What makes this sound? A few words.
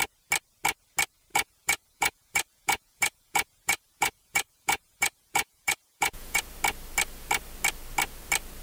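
alarm clock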